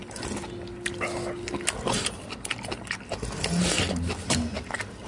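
Someone eating at the table: utensils clicking against dishes and the stew pot, with mouth noises of eating mixed in.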